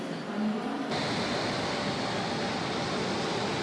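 Moving train's steady rushing noise, which gets louder and brighter about a second in.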